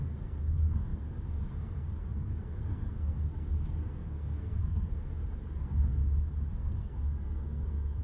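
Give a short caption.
Road noise heard inside a moving car's cabin: a steady low rumble of tyres and engine at highway speed.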